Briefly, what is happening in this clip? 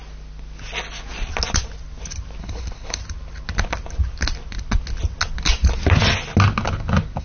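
LEGO plastic parts being handled and snapped together: a string of sharp clicks and clatters as a motor and a Technic frame are fitted onto the BOOST hub.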